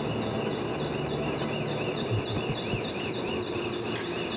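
Subway station alarm sounding: a high warbling tone that sweeps up and down in pitch about three times a second, over steady station noise.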